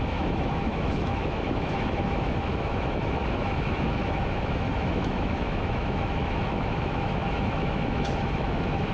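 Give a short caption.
Steady wind noise and tyre hum from a road bike ridden at speed, heard on a camera mounted on the bike.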